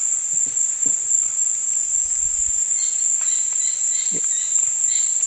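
Insects droning steadily on one high pitch, with a few faint short sounds in the background.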